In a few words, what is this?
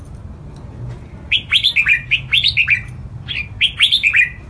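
bulbul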